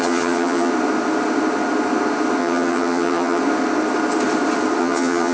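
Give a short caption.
Steady hum from the engine of an open game-drive vehicle.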